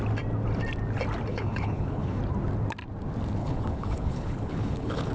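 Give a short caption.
A steady low motor-like hum over wind and outdoor noise, with scattered small clicks and knocks from a steel vacuum flask being opened and handled.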